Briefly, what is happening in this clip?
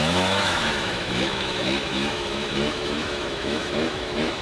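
Suzuki LT80 quad's small two-stroke single revving in quick, repeated blips as the rider wheelies it away.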